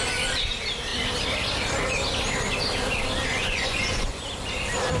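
Birds singing, a continuous stream of short chirps and whistles, over a steady buzz of insects.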